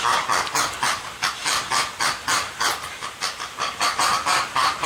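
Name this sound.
dog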